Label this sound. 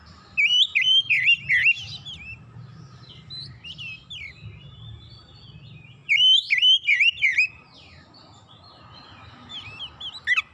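magpie-robin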